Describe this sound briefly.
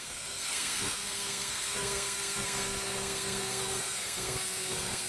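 Loaded Tata Signa tractor-trailer's diesel engine pulling up the hill as the truck passes close by.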